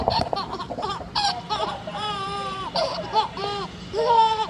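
Baby laughing in a string of short, high-pitched giggles and squeals.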